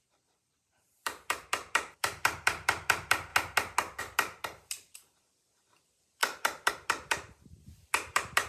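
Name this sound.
mallet and chisel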